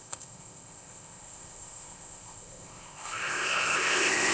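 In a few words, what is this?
workshop tools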